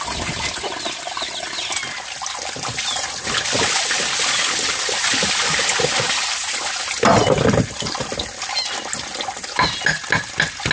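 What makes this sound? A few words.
kitchen work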